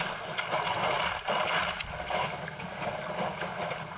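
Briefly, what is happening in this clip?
Seawater splashing and sloshing against a surfboard, picked up close by a camera mounted on the board.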